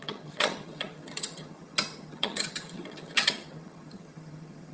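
Irregular sharp clicks and taps of hands working plastic and metal parts at the alternator's positive-terminal connection in an engine bay, about eight in all at uneven intervals.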